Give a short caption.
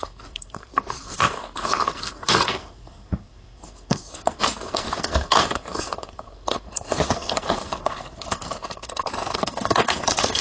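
Paper and cardboard being handled.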